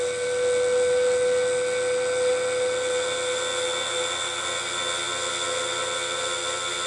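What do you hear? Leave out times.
High-speed cutter in a rose engine's drilling frame spinning and cutting a thread into a white plastic tube.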